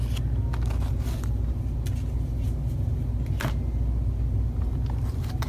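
Tarot cards being handled on a cloth-covered table: faint rustling and light taps, with one sharp click about three and a half seconds in, over a steady low hum.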